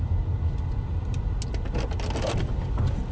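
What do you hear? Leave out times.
Inside a slowly moving car, the engine and tyres make a steady low rumble.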